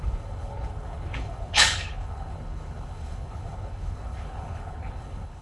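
A single sharp click or knock about one and a half seconds in, just after a fainter one, over a low steady rumble of room tone.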